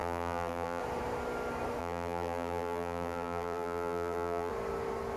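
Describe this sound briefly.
Meitetsu Inuyama Line express train heard from inside the passenger car while running.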